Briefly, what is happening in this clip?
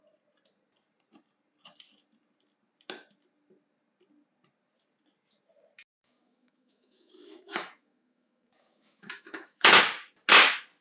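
Samsung 18650 lithium-ion cells slid one after another into the tubes of a plastic battery-pack cell holder.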